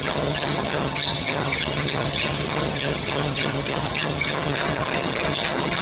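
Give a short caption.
Dozens of dancers in trainers jumping together on a stage floor, their landings making a rapid, continuous run of thuds.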